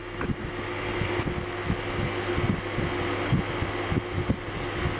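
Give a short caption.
A steady mechanical hum, like a running fan, under frequent small irregular clicks and knocks of cast-iron grinder parts being handled and fitted together by hand.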